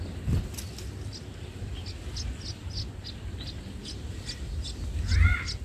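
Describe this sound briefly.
Red-whiskered bulbul nestlings begging at the nest.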